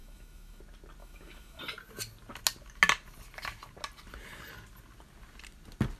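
A few light clicks and clinks of small hard objects, the sharpest about three seconds in, over faint room noise.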